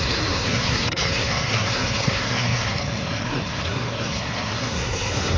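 Chicken drumsticks searing in hot oil in a Dutch oven: a steady, dense sizzle as the fat renders.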